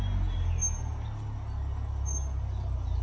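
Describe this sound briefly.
A car's engine running under load as it tows a stalled car out on a strap.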